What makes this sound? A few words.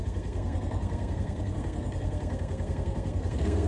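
UTV engine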